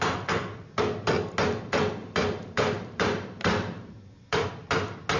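Claw hammer tapping repeatedly on the edge of a clamped, glued wooden frame-and-panel assembly, about three sharp taps a second with brief pauses, to seat the rail-and-stile joints tight.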